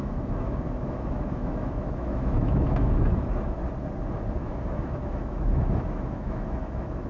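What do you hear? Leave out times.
Fiat Uno's engine and road noise heard from inside the cabin while driving in traffic: a steady drone.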